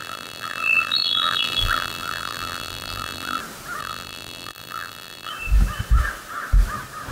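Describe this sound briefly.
Birds calling over and over, a steady run of crow-like calls.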